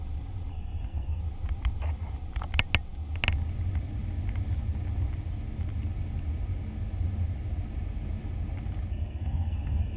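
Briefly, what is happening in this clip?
Cabin noise of a Boeing 737 airliner landing: a steady low rumble of the engines and airflow on final approach.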